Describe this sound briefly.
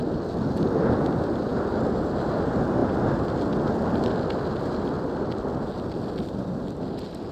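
Wind rumbling over a mountain biker's helmet-camera microphone as the bike rolls along a sandy, gravelly track.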